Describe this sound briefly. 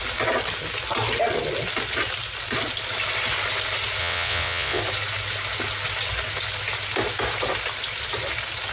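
Bacon sizzling on an electric griddle: a steady frying hiss broken by frequent irregular sharp pops and clicks, as the strips are turned with metal tongs.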